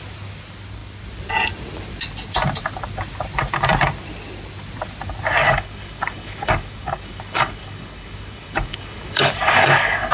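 Scattered light clicks, taps and rustles from hands handling a small copper toy steam-engine boiler and a plastic filling funnel, as the funnel is lifted off and set down. The sharpest click comes about nine seconds in, followed by a short rustle.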